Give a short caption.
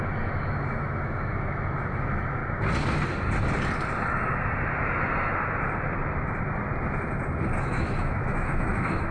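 Inside a moving city bus: its engine running and tyre and road noise, steady throughout.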